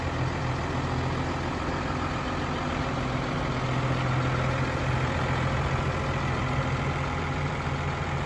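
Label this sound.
tractor engine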